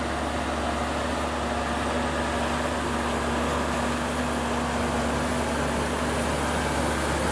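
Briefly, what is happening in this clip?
Tractor engine running steadily under load while pulling front and rear reversible ploughs through stubble.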